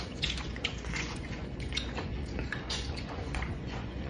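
A person chewing a mouthful of homemade chicken burger: faint, irregular small clicks of chewing.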